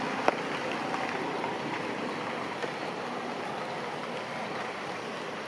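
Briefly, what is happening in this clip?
Steady rain falling on leaves and ground: an even hiss with scattered sharp drip ticks.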